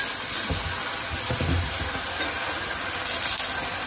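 Lachha paratha frying in ghee in a non-stick pan, a steady sizzle.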